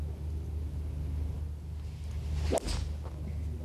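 A golf iron striking the ball off the tee: one sharp crack about three quarters of the way in, over a steady low background hum.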